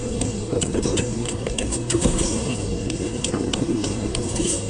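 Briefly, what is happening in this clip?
Newborn kittens suckling: soft, irregular wet smacking and clicking as they nurse.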